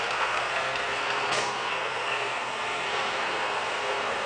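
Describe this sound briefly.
Robot vacuum cleaner running steadily across a hard tile floor, its motor and spinning side brush making an even whirring noise.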